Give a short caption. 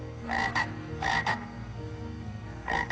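Frogs croaking in shallow water. A quick run of short rising-and-falling calls comes first.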